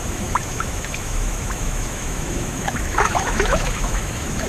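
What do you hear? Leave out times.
Kayak paddle strokes on calm river water.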